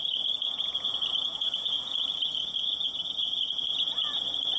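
Night-time chorus of frogs and insects: a dense, steady high-pitched trilling, with a couple of short calls swooping up and down near the end.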